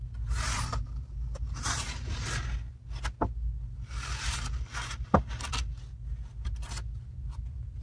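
Pages of a handmade paper journal being turned and smoothed flat by hand: faint soft paper swishes several times, with two light clicks about three and five seconds in.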